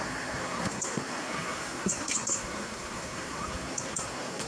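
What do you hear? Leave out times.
Eurasian magpie's claws clicking on concrete paving slabs as it walks and hops, light sharp ticks in small irregular clusters of one to four.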